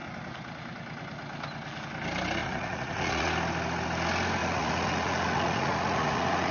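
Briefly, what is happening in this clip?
Mahindra 275 DI tractor's three-cylinder diesel engine running at low revs.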